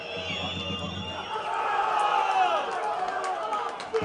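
Football crowd cheering and shouting, many voices at once, swelling about two seconds in.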